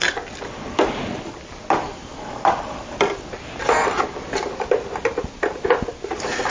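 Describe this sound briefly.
Scattered light clicks and taps of hands handling a radio-control transmitter and model parts on a hard workbench, the transmitter's switch flipped to set the flaps to the down position. About a dozen separate clicks.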